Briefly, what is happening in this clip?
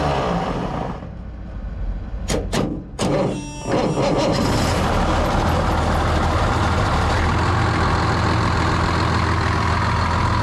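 Case IH Steiger tractor's Cummins M11 diesel being started by shorting across the starter solenoid by hand, a bypass forced by a fault in its electrics.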